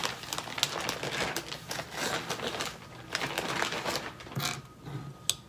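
Soft, irregular crinkling and rustling as a cross-stitch project is handled, a stream of small crackles with no steady rhythm.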